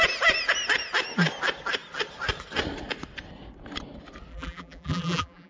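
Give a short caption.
A person laughing in two bouts.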